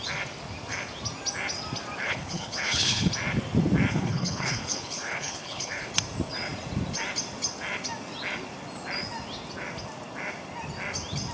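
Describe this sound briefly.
Waterbirds calling.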